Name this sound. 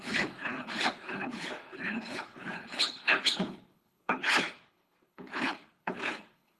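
wood scraper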